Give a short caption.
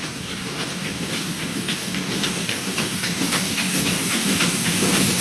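A Pt47 steam locomotive running past with a passenger train.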